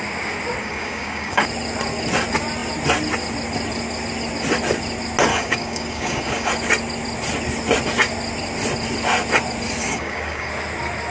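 Knife cutting raw pork on a wooden chopping board: irregular knocks of the blade against the board, starting about one and a half seconds in and stopping about ten seconds in, the loudest a little past the middle. A steady high hum runs under the knocks.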